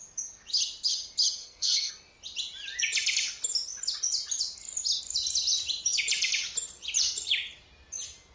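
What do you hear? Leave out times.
Several Brazilian wild songbirds singing over one another: a dense run of quick chirps and rapid trilled phrases, broken by brief pauses.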